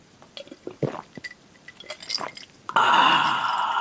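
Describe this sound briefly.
Close-miked mouth sounds of chewing a mouthful of rice with spicy sambal: a long run of quick wet clicks and smacks.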